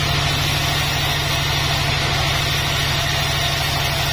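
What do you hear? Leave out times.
Vertical band sawmill running steadily while a long mahogany log is fed through its blade: an even low hum with a constant hiss over it.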